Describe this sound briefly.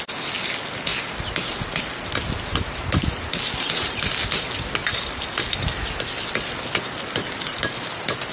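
Hot fat sizzling and spitting in an iron wok over a wood fire.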